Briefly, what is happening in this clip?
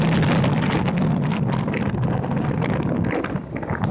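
Royal Enfield Bullet's single-cylinder engine running as the motorcycle rides a bumpy dirt track, heard under heavy wind buffeting on the microphone, with frequent short knocks and rattles from the ride.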